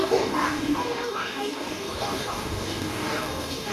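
Indistinct chatter of several voices, children's voices among them, with no single clear speaker.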